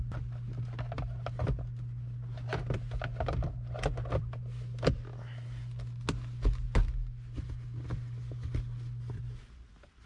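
Plastic interior trim being handled and slid into place around the gear shifter: scattered clicks, taps and knocks. A steady low hum runs underneath and stops about nine and a half seconds in.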